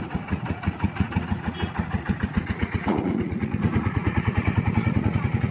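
Small engine of a loaded goods cart running with a rapid, even chug of about ten beats a second. Its note shifts and it gets louder about halfway through as the cart pulls away.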